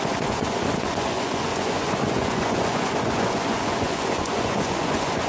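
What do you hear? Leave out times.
Steady heavy rain, a dense patter of drops striking close by.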